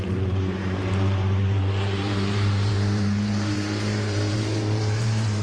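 A motor running steadily with a low drone, its pitch rising a little about two seconds in.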